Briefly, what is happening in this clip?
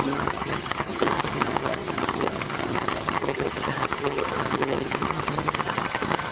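Heavy rain falling steadily on a concrete yard and the surrounding trees.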